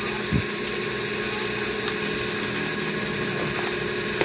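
A steady machine hum with several held tones, with a soft knock about half a second in and a few faint clicks.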